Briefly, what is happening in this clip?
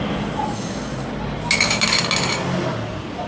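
A spoon clinking against glass as coarse rock salt is spooned from a glass bowl into glass jars of cut radishes, with the salt crystals scattering. There are two runs of sharp clinks.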